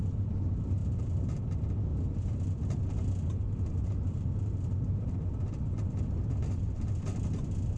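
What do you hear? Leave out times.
Diesel-hydraulic engine of a DB class 294 shunting locomotive running with a steady low drone, heard from inside the cab, with scattered faint clicks from the wheels on the track.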